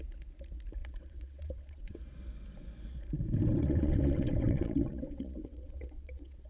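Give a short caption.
A snorkeler breathing slowly through a snorkel, heard underwater.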